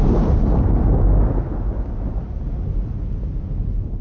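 A low, noisy rumble that fades away gradually over a few seconds.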